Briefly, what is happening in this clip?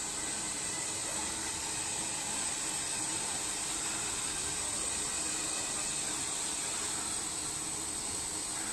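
GooDa TH-460NC twin-head duplex milling machine running steadily, its two opposed face-milling cutters machining both sides of a metal block at once. A constant high whine runs over the machine noise.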